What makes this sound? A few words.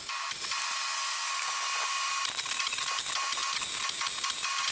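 MIG welder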